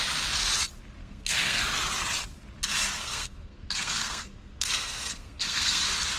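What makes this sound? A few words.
trowel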